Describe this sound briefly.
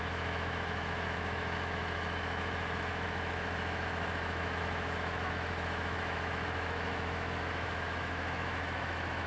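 Engine of a small wooden passenger boat running steadily under way, a constant low drone that holds one even pitch throughout.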